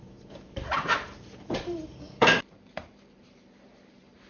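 Hands kneading pizza dough on a floured countertop: a few soft slaps and knocks of dough and palms on the counter, the loudest about two and a half seconds in, then quiet.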